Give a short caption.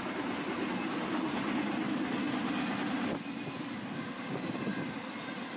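Double-stack intermodal freight cars of a Norfolk Southern train rolling past, their steel wheels running steadily on the rails.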